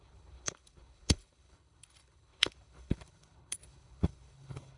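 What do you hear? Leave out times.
Flint knapping: a copper-tipped billet strikes the edge of a large stone biface, knocking off flakes.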